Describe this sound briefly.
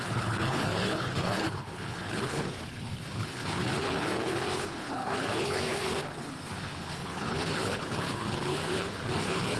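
Several V8 demolition derby cars revving hard, engine pitch repeatedly rising and falling as they accelerate and back off, with a few sharp crashes of metal as cars collide.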